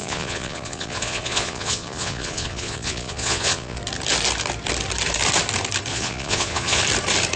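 Clear plastic polybag crinkling and crackling as it is handled and pulled open, with a couple of sharper crackles about halfway through.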